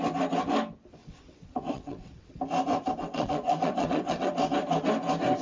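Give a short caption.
Small benchtop band saw cutting a wooden workpiece fed by hand: a steady rasping cut over the machine's hum.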